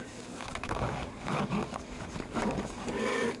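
A couple of sharp clicks, then several short bursts of scraping and rustling as small objects are handled on a hard surface.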